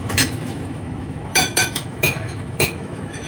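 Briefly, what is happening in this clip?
Spoons and forks clinking against plates and stainless steel bowls while eating: about nine sharp clinks at irregular times.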